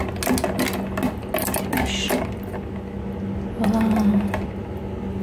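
A utensil stirring broccoli florets in ice water in a plastic container: quick irregular clicks and knocks of the utensil and ice against the plastic, thinning out about halfway through.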